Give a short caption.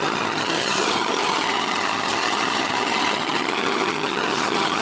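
Farm tractor's diesel engine running steadily, slowly growing louder.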